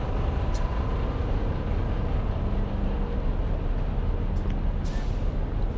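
City road traffic beside the pavement, with an electric bus alongside: a steady low rumble and faint hum with hardly any engine sound. A short hiss comes about five seconds in.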